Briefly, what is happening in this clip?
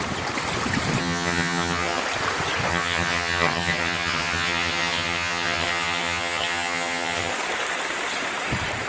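Andean mountain stream and waterfall rushing over rocks: a steady, even white-water noise.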